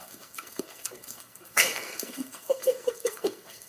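Potbellied pig vocalizing: a sudden loud sound just before two seconds in, then a quick run of about five short grunts.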